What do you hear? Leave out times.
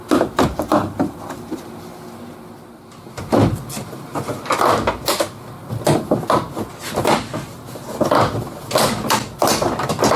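Scattered clicks and knocks of plastic trim fasteners being worked loose with a screwdriver.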